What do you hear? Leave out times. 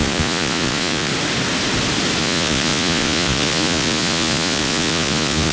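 Ocean surf: waves breaking and washing up the beach in a steady rush, with wind buffeting the microphone in low, gusty rumbles.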